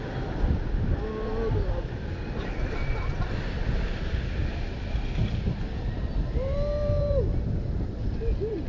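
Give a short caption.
Wind rushing over the microphone as a freefall tower's gondola climbs, with faint distant voices calling from below. Late on, a run of sharp mechanical clicks and knocks from the ride as the wind grows louder.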